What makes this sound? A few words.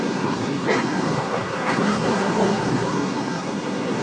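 vehicle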